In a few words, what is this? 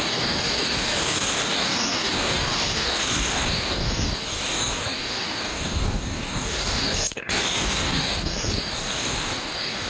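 whitewater rapid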